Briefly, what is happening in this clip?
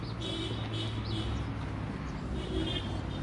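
Outdoor street background: a steady hum of traffic.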